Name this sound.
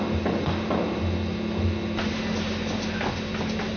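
hum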